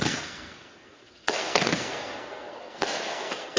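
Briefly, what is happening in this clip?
A five-round firework mortar cluster firing its shells one after another on a chained fuse. There are about five sharp bangs.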